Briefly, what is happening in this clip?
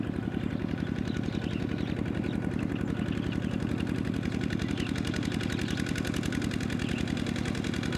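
Single-cylinder diesel engine of a Kubota walk-behind two-wheel tractor running steadily as it works through a muddy paddy field, growing gradually louder as the tractor comes closer.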